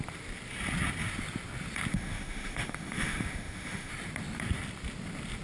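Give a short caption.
Skis hissing and swishing through powder snow, getting louder as the skier picks up speed, with scattered sharp clicks.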